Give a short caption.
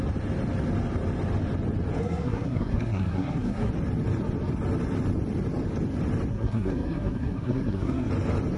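Passenger train under way, heard from an open carriage door: a steady deep rumble of the carriage running on the track, with wind buffeting the microphone.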